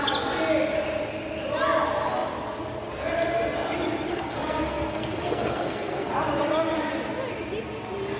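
Badminton doubles play in a large indoor hall: rackets striking the shuttlecock and players' feet on the court, with voices running throughout.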